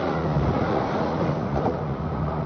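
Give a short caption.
Two-car JR Shikoku 2000 series diesel tilting train passing close by: its diesel engines hum under the rumble of the wheels on the rails, with a few sharp clicks.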